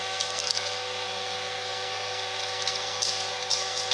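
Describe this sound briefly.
Vibratory sorter bowl feeder running with a steady hum. Plastic screw caps rattle and click irregularly as they travel round its track.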